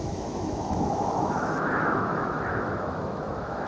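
Storm wind rushing through trees, with wind rumbling on the microphone; a gust swells around the middle.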